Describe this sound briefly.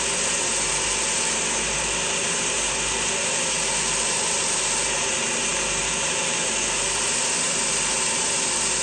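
Motor-driven wire brush wheel spinning steadily while a pair of old pliers is held against it, scrubbing the rust off.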